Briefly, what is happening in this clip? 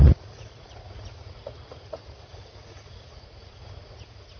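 Rural outdoor ambience.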